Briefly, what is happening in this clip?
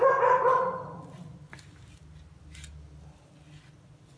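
A spoon scraping and clicking against a stainless steel plate while ground fenugreek is mixed with milk.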